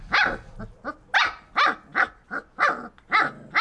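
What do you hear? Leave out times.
Three-week-old German Wirehaired Pointer puppies play-fighting.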